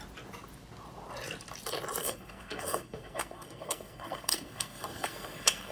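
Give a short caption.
Spicy lobster being cracked apart by hand and eaten.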